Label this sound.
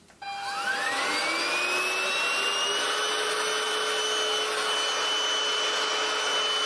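cordless vacuum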